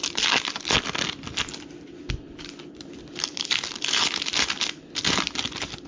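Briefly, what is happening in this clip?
Foil trading-card pack wrappers being torn open and crinkled by hand, an irregular crackling that comes in spurts, with a few soft knocks.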